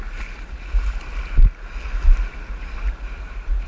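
Sea water sloshing and lapping around a camera held at the water's surface, with uneven low rumbling buffets on the microphone and one thump about one and a half seconds in.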